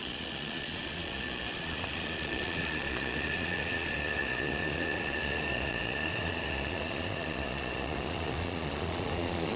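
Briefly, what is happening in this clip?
Hankyu 9000 series electric train pulling out of a station.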